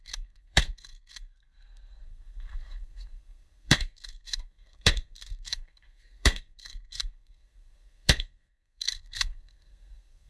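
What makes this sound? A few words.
shotgun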